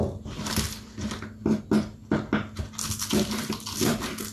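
Kitchen knife chopping spring onions on a wooden cutting board: a string of irregular knocks of the blade striking the board.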